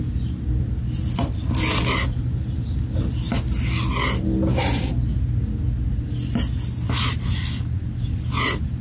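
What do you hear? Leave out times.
Victorinox granton-edge slicing knife cutting a grilled New York strip steak on a wooden cutting board.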